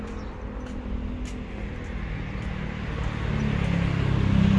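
Street traffic, with a motor vehicle approaching whose engine gets steadily louder over the second half.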